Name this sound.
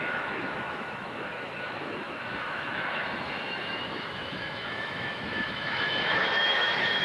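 jet airliner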